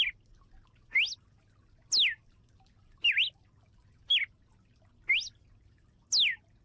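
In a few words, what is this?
cardinal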